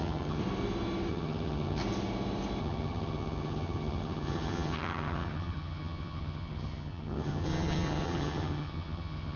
Kings Quarters Apartments, Bristol - Collecting bins from gentrifying flats
The day of bins collection has finally arrived in Kings Quarters Apartments. The walls shake every week of joy. Seagulls scream around as they can smell the future.
Stokes Croft, Bristol.
Recorded with Roland R26, pseudo SASS arrangement using foam with two omni Uši Pro.